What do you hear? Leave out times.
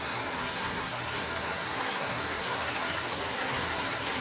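Vintage Fordson Dexta tractor's diesel engine running steadily while pulling a plough through the field.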